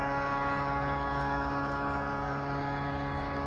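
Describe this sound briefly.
A steady mechanical hum with several even, unchanging tones, holding at the same level throughout.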